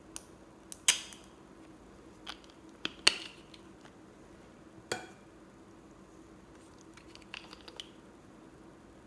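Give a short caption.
Plastic cosmetic tubes handled by hand: scattered clicks and knocks as they are picked up and turned over.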